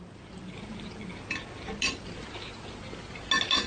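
Metal fork and knife clinking against a plate: one clink about one and a half seconds in, then two quick clinks near the end.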